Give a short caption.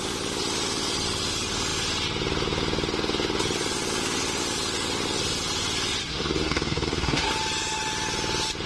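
Homemade engine-driven circular saw running steadily while its blade rips waru (sea hibiscus) logs lengthwise.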